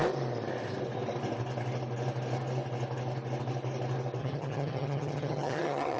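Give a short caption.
Ford Fox-body Mustang's modified engine and exhaust blipped repeatedly from idle.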